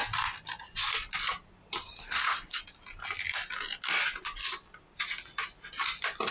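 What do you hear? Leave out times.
Plastic packaging crinkling and rustling in irregular bursts, with a few sharper crackles, as a replacement iPhone XS display is unwrapped by hand.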